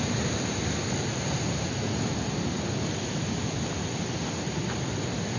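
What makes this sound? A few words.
waterfall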